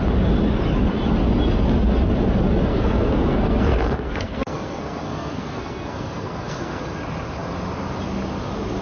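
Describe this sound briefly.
Urban street ambience of steady distant traffic noise.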